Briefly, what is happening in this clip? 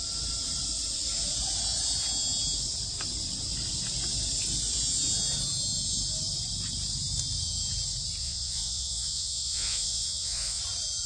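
Steady high-pitched insect chorus over a low outdoor rumble, with scattered sharp clicks and snaps throughout.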